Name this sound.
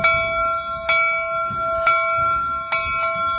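locomotive bell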